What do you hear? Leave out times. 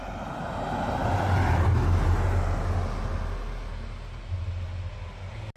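A white compact SUV driving past close by on the road.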